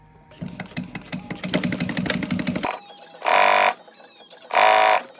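Industrial sewing machine stitching laminated sailcloth: a couple of seconds of rapid, even stitch ticks, then two short loud runs about a second apart and a brief third one near the end.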